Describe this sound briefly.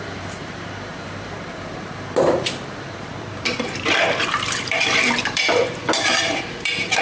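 Water pouring from a metal vessel into a pressure cooker of chicken masala.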